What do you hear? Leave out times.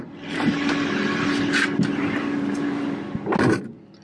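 A person climbing into a car's driver seat.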